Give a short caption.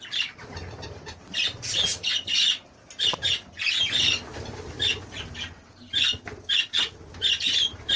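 A flock of budgerigars chirping and chattering in quick bursts of short high calls, with wings fluttering now and then.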